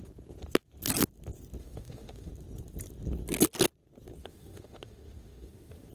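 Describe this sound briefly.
Cherry tree branches and twigs crackling and scraping as the climber moves through them.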